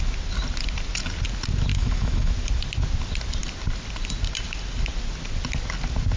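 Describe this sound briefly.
Snowstorm wind buffeting the microphone of a handheld camera in a low, uneven rumble, with scattered light ticks and crackles throughout.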